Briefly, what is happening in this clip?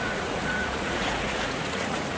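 Steady harbour sound of water wash and wind on the microphone.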